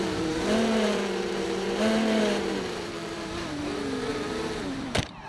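FPV racing quadcopter's electric motors and propellers whining, heard from its onboard camera, pitch rising and falling with the throttle. About five seconds in come a few sharp knocks as the drone hits the grass and tumbles, then the motors stop.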